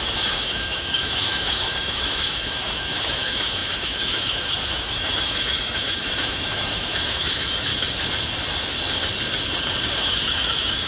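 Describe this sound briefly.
Freight cars rolling past at a steady speed, a continuous noise of steel wheels on rail with a steady high-pitched hiss over it.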